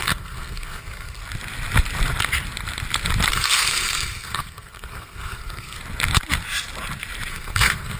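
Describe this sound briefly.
Skis running through deep powder snow on a steep descent.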